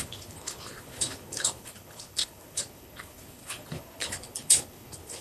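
Soft close-up chewing and lip-smacking as boiled pork leg and rice are eaten by hand, with scattered wet clicks and smacks at irregular moments.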